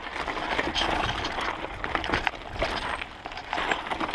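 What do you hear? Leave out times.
Mountain bike descending a rocky, gravelly trail: tyres, frame and components rattle and clatter over stones in a dense, irregular stream of knocks.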